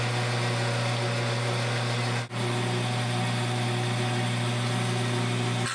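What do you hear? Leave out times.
Workshop power tool running steadily, a low hum under a loud hiss.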